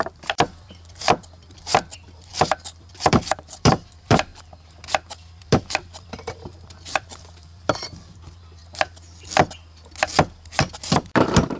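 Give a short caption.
A cleaver chopping carrot and white radish on a wooden stump chopping block.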